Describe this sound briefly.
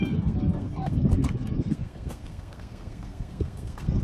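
Indistinct voices over a low rumbling noise on a phone microphone while walking outdoors.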